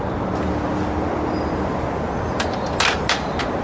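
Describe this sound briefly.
Walther LP53 .177 spring-piston air pistol firing a string of shots: five loud, sharp cracks at uneven intervals.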